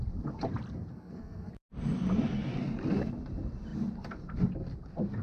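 Water rushing and lapping along the hull of a small sailing dinghy under way, with a few light knocks from lines and fittings being handled. The sound cuts out completely for a moment about two seconds in.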